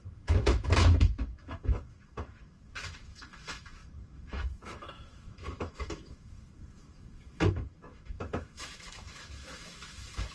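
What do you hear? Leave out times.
Scattered knocks, thumps and clatter of boxes and household items being handled and moved.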